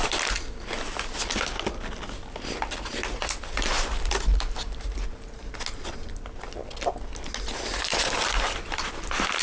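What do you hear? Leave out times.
Close-up biting and chewing of a large hamburger, with the paper wrapper crinkling in the hands.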